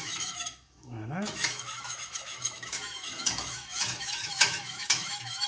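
Wire whisk beating a milky mixture in a stainless steel saucepan, its wires clicking and scraping rapidly against the metal, with a short pause about a second in.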